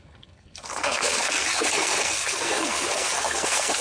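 Heavy splashing and churning water that begins about a second in, as a hooked eel thrashes at the surface while it is hauled up on the line.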